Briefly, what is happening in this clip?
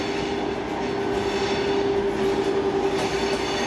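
Thalys PBKA high-speed train rolling slowly past along the platform as it pulls out, growing louder as it draws near.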